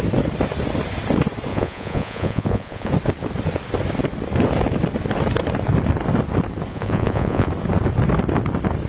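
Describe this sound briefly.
Storm wind buffeting the microphone over heavy seas, gusty and uneven, with waves breaking.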